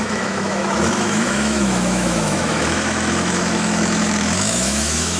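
Engine of a modified off-road 4x4 running at low revs, its pitch swelling and dropping back twice as the driver works the throttle on a slow climb.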